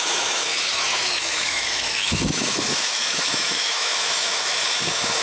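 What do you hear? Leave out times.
Power drill spinning a small wire brush against a rusty motorcycle exhaust pipe: a steady high scraping whir as the rust is scrubbed off.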